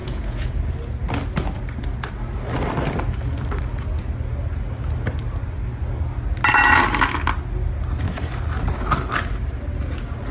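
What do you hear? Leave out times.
Dry dog kibble being scooped from a crinkly foil-lined bag: scattered light clicks and rustles.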